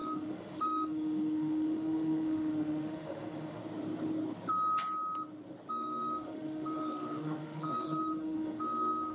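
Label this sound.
telehandler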